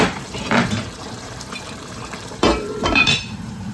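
Dishes and cutlery clinking and knocking: a couple of sharp knocks early, then a quick cluster of knocks near the end, the last ones with a short metallic ring.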